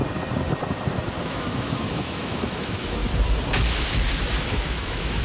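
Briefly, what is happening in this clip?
Thunderstorm: a steady hiss of rain.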